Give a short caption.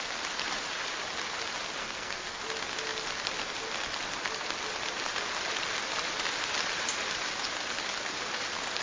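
Steady rain falling.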